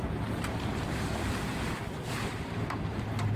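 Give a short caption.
Wind buffeting the microphone, with the car cover's fabric rustling as it is pulled and tucked by hand, over a steady low hum.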